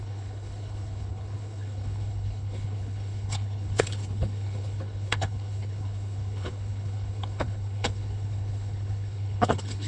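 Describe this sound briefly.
A steady low hum with scattered light clicks and taps, a few of them sharper in quick pairs.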